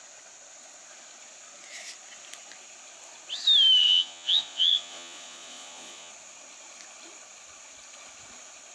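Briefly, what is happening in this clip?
Steady hiss of an outdoor river scene.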